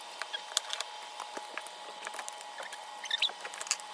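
Clear plastic shrink wrap being peeled off an album, crackling and crinkling in many small sharp clicks, over a faint steady hum.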